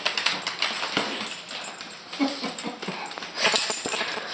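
A small dog's claws clicking and skittering on a hardwood floor as it hops and scrambles about.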